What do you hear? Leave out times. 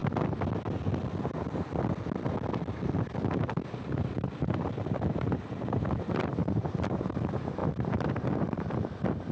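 Wind buffeting the microphone of a camera on a moving motorcycle, a constant rough rush with the bike's engine and tyre noise underneath.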